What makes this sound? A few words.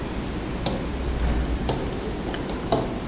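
ticking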